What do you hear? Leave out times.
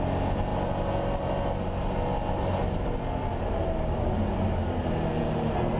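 BMW E30 race car's engine at race pace, heard from inside the stripped cabin, revving up and down through the gears.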